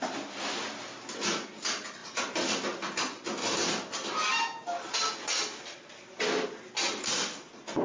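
Clicks, knocks and a brief squeak of a wall-mounted mailbox and its little door being handled. Near the end it cuts to a steady outdoor background noise.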